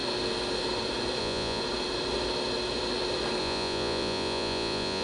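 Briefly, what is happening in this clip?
Steady electrical hum with a faint hiss, unchanging throughout; no distinct sound from the iron on the sponge is heard.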